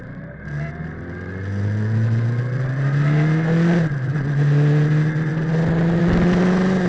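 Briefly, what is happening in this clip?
Kawasaki ZX-10R's inline-four engine under way at moderate revs.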